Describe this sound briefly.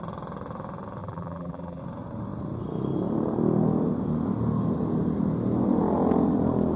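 Street traffic: engines of passing motorbikes and cars.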